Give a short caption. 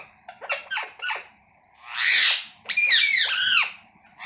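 Indian ringneck parakeets calling: a few soft calls.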